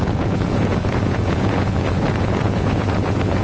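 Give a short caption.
Quadcopter drone's electric motors and propellers buzzing steadily, mixed with wind noise on the drone camera's own microphone.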